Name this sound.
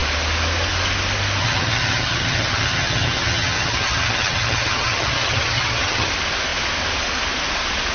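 water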